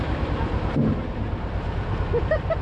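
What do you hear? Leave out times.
Engine of the vehicle hauling away the hand-picked corn, running steadily.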